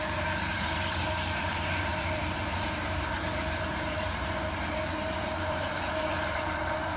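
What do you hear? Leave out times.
Union Pacific freight train rolling past. Its wheels squeal steadily and click over the rail joints above the rumble of the diesel locomotives.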